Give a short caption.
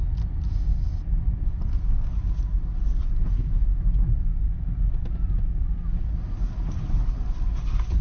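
Car cabin noise while driving: a steady low rumble from the road and engine, with stretches of hiss from the tyres, some of them loud.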